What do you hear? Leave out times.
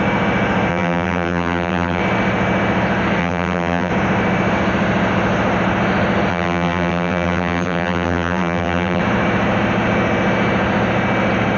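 Boeing 737-400 auxiliary power unit, the small gas turbine in the tail, running steadily on a ground test run: a constant high whine over a low, even drone.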